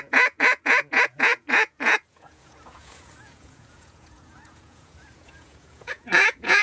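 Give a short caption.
A hunter blowing a duck call.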